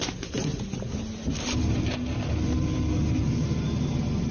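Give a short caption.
Food packages handled and set into a cardboard box.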